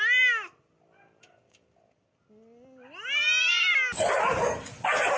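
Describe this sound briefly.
Two domestic cats caterwauling at each other in a standoff.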